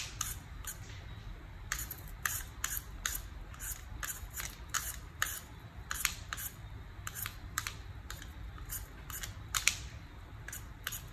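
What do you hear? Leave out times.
Julienne peeler shredding a firm vegetable into strips: repeated short, crisp scraping strokes.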